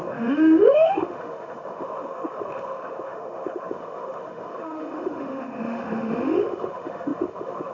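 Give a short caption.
Humpback whale calls heard underwater.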